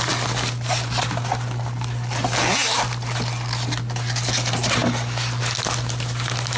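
Zipper of a nylon carrying case being pulled open, one loud rasping pull about three seconds in, with rustling and small clicks of the bag fabric being handled over a steady low hum.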